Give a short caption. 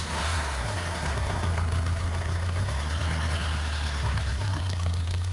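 Homemade tractor's engine idling.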